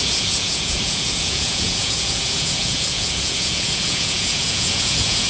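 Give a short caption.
JR Shikoku 2000-series diesel railcars standing with their engines running, a low rumble, under a louder steady high hiss with a fast, even flutter.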